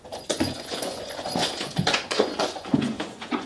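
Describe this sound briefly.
Bengal kittens scampering and pouncing on a hard floor.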